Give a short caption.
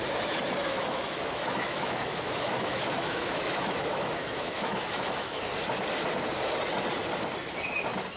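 East Rail Line electric multiple-unit train passing close by over the points, its wheels clattering across the crossover with a faint wheel squeal.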